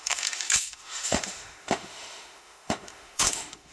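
A Rock River Arms LAR-15 AR-15 rifle making about seven sharp cracks and metallic clacks, unevenly spaced over four seconds.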